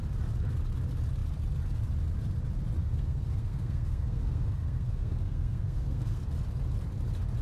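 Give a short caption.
Triple Mercury 1350 engines of a Fountain 47 powerboat running at a steady speed: a low, even rumble that neither rises nor falls.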